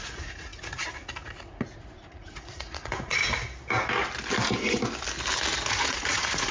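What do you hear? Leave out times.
Metal pull-tab lid of a Funko Soda can being peeled open.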